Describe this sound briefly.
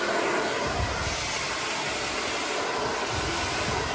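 Handheld hair dryer with a concentrator nozzle running steadily, blowing air through hair held on a round brush. A few sharp knocks break in now and then.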